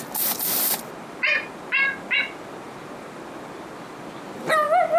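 Small dog yapping: three short high yaps in quick succession, then a longer yelp with a wavering pitch about five seconds in. In the first second, hissing bursts of water spray from a garden hose.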